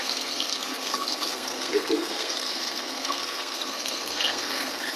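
Fish frying in oil in a pan after being turned: a faint, steady sizzle.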